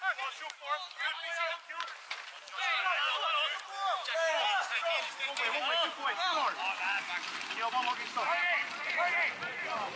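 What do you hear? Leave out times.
Shouting and calling from footballers on the pitch, several indistinct voices overlapping.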